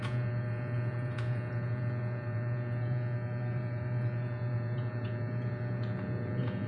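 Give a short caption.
Steady low electrical hum with a few fainter steady tones above it, under scattered short clicks and smacks of someone eating rice and fried chicken by hand.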